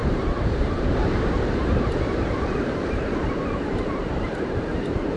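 Surf breaking on the beach, with strong wind buffeting the microphone in uneven low rumbles.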